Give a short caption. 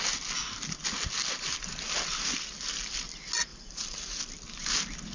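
Crinkling and rustling of a plastic bag and flatbread being handled.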